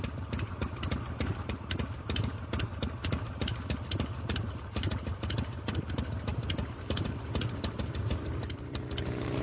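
Motorcycle engine idling: a steady low running sound with a rapid, uneven ticking beat, growing louder near the end.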